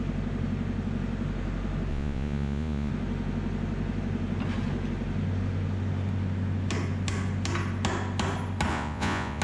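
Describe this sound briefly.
Kubota KX121-3 excavator's diesel engine running steadily.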